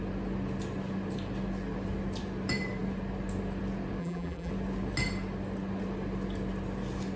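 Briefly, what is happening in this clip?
A metal spoon clinking lightly against a glass dal bowl and a china plate, a few separate clinks each with a short ring, over a steady low hum.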